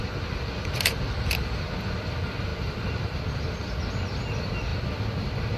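Shay geared steam locomotive working upgrade out of sight, heard as a steady low rumble, with two sharp clicks about half a second apart about half a second in.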